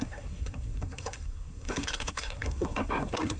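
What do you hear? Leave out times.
Wind rumbling on the microphone, with scattered knocks and clatter from a landing net being handled in a small fishing boat.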